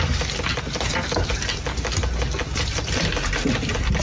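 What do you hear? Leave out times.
Rapid, irregular tapping and scratching on a glass door panel, a dog's claws pawing at the glass as a pole-mounted cleaning brush scrubs the other side.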